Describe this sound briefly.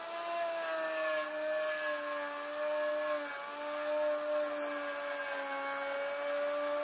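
Electric jigsaw cutting a wooden board: the motor spins up with a rising whine, runs at a steady high whine whose pitch sags slightly under the load of the cut.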